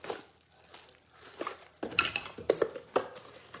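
A set of measuring cups clinking together in crinkling plastic wrapping as they are handled out of a box, with a cluster of sharp clatters about halfway through.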